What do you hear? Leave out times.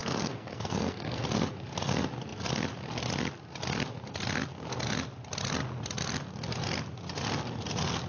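Supercharged engine of a 1933 Willys AA/GS gasser held high in a burnout, its pitch wavering over the tyre-spin noise.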